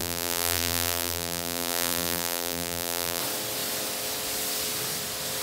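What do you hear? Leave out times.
Electric pressure washer spraying water onto a car's bodywork: a steady hiss of the jet, with a steady hum from the running machine underneath.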